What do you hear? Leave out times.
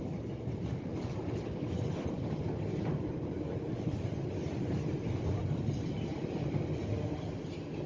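Container wagons of a freight train rolling past at speed: a loud, steady rumble with wheels clattering over the rail joints.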